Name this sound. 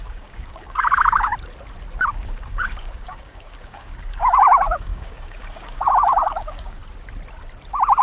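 animal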